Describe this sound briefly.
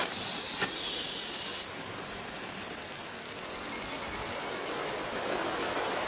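A high, steady chorus of summer insects, with short pulsed chirps over it now and then.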